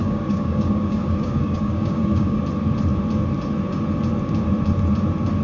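Diesel air heater running: a steady fan hum with a thin whine and a faint, quick ticking of about three or four ticks a second.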